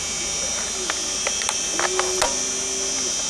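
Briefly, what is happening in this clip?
Steady high chirring of crickets or other insects in a field at dusk.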